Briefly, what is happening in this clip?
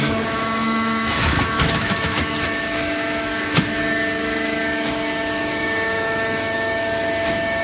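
Automatic horizontal baler running.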